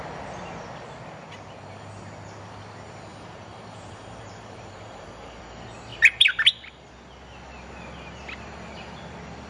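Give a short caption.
Bulbul calls.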